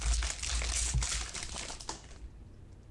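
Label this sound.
trading cards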